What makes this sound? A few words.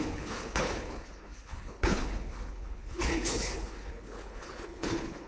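punching bag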